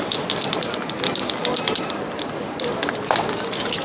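Aerosol spray-paint cans in use: a run of short, sharp spray bursts, with one louder knock a little past three seconds in.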